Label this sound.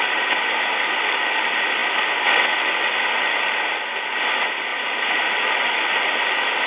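radio receiver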